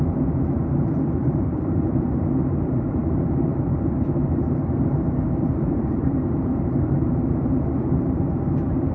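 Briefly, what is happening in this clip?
Steady cabin noise inside a Boeing 737 MAX 8 airliner during descent: a constant low rush of airflow over the fuselage mixed with the drone of its CFM LEAP-1B turbofan engines.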